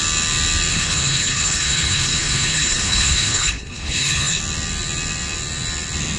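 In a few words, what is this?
tattoo machine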